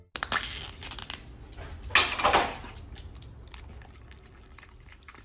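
Foil lid being peeled off a small plastic yogurt cup: crinkling and tearing, loudest about two seconds in, then softer crinkles fading away.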